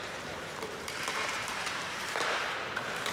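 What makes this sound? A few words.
whistle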